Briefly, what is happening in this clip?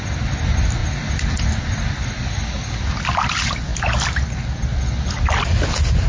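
Water sloshing and splashing in a plastic basin as a live fish is handled in it: several short splashes over a low steady rumble.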